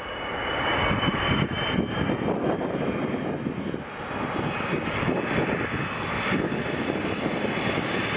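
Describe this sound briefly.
Airbus A330-300 airliner on final approach, jet engines running with a high whine over a steady roar. The whine rises slowly in pitch as the plane nears.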